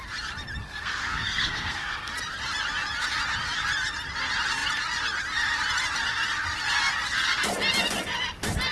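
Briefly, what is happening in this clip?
A large flock of wild geese honking continuously overhead, many birds calling at once.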